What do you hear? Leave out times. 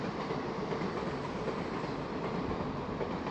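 EMD WDP-4D diesel locomotive running at speed with a steady low drone that grows louder as it approaches.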